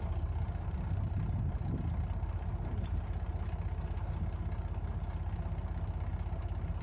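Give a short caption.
Tractor engine idling steadily, with a few short knocks and clicks over it.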